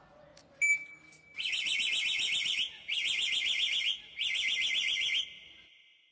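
Car-alarm siren sound: a click, a short steady beep, then three bursts of fast warbling siren, each about a second long.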